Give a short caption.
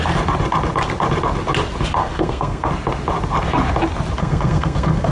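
Felt-tip markers being stroked back and forth on paper while colouring, a faint run of quick, irregular taps and scratches.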